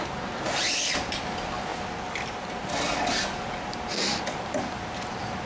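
Badminton string being pulled and woven through the racket's crossed strings, rasping as it slides string against string in a few swishes, the loudest and sharpest about three and a half seconds in.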